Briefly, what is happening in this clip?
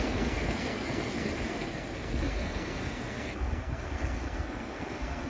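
Small sea waves washing against a rocky, pebbly shore, with wind on the microphone.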